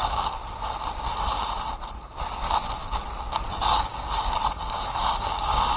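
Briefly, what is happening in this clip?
Steady drone of traffic on a road bridge.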